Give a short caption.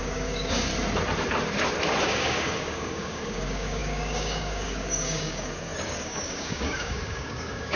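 Automated side-loader garbage truck at work: its diesel engine runs steadily while the hydraulic arm whines through its strokes, setting down one cart and lifting the next.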